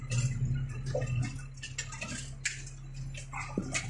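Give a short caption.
Tractor engine running with a steady drone, heard from inside the cab, as the tractor drives over rough, stony forest ground. Scattered knocks and rattles come from the cab and machine jolting over the rocks.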